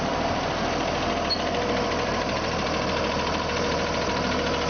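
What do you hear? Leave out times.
City bus engine idling steadily at the curb, a constant hum with a few held tones.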